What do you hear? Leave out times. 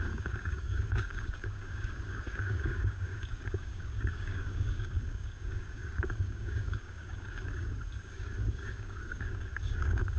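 Paddle strokes in water and water splashing and lapping around an inflatable stand-up paddle board.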